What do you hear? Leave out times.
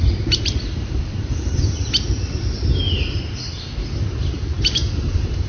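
Outdoor nature ambience: short bird chirps over a low rumble.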